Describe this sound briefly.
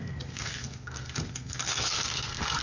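Clear plastic protective film on a diamond painting canvas crinkling as it is handled, lifted and smoothed down.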